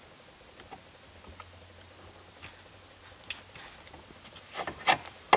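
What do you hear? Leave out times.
The failing HVAC panel door of a Crown Victoria moving inside its opened heater box.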